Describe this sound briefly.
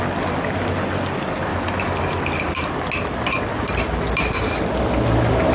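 Cap cay soup simmering steadily in a wok over a gas flame.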